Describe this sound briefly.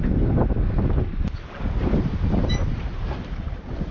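Gusting wind buffeting the microphone, with choppy sea water against a small boat.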